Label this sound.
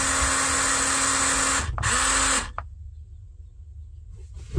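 actuator motor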